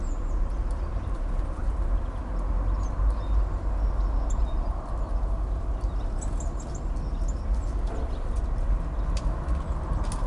all the mornings of the ... - jan 26 2013 sat